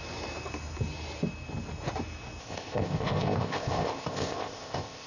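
Handling sounds: a scatter of light knocks and rubs, with a short clatter about three seconds in, as gear is handled at the car.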